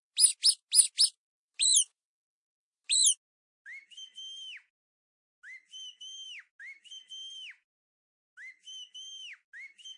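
A mouse squeaking: short, very high squeaks, several in quick succession. From about three and a half seconds in, a person whistling through the lips, short notes that slide up and hold, repeated in little phrases.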